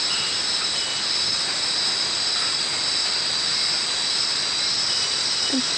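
Night-time rainforest insect chorus: a steady, high-pitched drone of crickets and other insects, with faint short chirps repeating over it. A brief low sliding call comes near the end.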